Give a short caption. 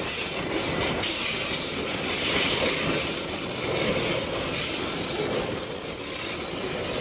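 Loaded open coal wagons of a long Babaranjang coal train rolling past: a steady noise of wheels on rail, with irregular clanks and a few faint high squeals.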